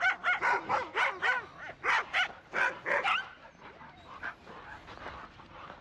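Dogs barking and yelping in quick succession during a dog fight, dying down about three seconds in.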